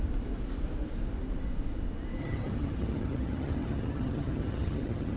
At the subway stop of the main station.
soundmap nrw: social ambiences/ listen to the people - in & outdoor nearfield recordings
hbf, u-bahn haltestelle, 24 January 2009